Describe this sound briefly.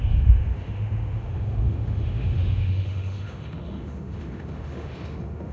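Outdoor ambience.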